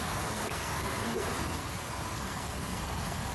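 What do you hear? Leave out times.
Heavy rain falling on a pond's surface, a steady hiss.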